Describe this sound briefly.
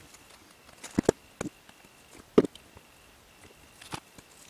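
Scattered clicks and knocks of a soldering iron, pliers and small connector parts being handled and set down on a tabletop.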